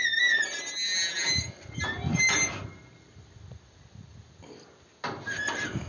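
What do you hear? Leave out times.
Intermittent high squeaks and squeals with knocks and clatter from a hand-hauled wooden ferry platform being pulled across the river by its steel cable and chain: the cable pulley and chain squeak while the wooden deck knocks against the boardwalk.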